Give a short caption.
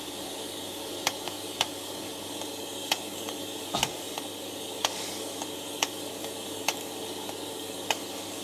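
Arc welding on a stainless steel exhaust pipe: a steady hiss and electrical hum from the arc, broken by irregular sharp crackles and pops.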